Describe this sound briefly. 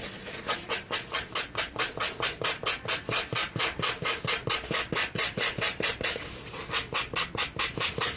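Sandpaper rubbed back and forth by hand over a pink ball-jointed doll leg core.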